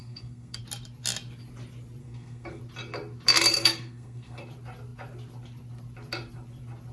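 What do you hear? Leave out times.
Steel head bolts being set into a cast-iron cylinder head and turned in by hand, giving light metallic clicks and taps.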